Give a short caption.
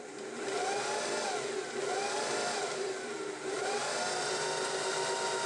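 Freshly serviced Adler 1217 industrial sewing machine sewing a test seam through a fabric strip.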